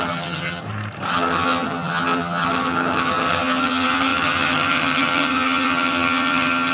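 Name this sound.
car engine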